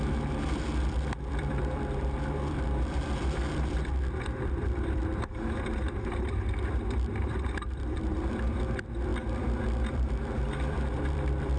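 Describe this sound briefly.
XY 1100R 4x4 buggy's engine running hard, its pitch rising and falling with the throttle as it is driven fast over a rough dirt trail. A few sharp knocks come through, heard very loud from on board.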